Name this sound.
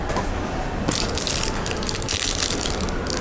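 foil wrapper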